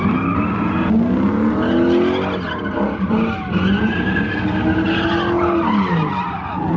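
Car doing donuts: the engine revs up and down in long repeated sweeps while the spinning rear tyres squeal and skid on the asphalt.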